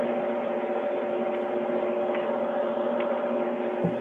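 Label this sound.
phone line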